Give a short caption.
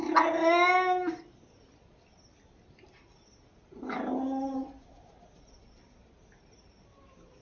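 Tabby domestic cat meowing repeatedly.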